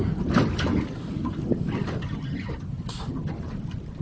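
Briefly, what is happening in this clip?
Wind buffeting the microphone over water slapping against a small boat's hull, rising and falling in gusty surges, with scattered short knocks.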